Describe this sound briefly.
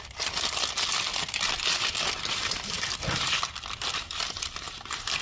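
Paper wrapping being unfolded and crinkled by hand, in irregular rustling bursts.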